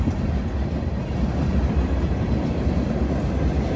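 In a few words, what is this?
freight train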